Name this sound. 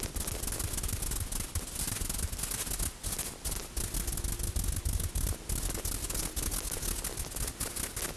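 tapping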